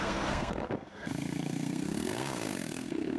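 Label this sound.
motorcycle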